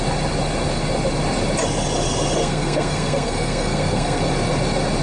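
A steady low hum over a faint even hiss, with one soft click a little under two seconds in.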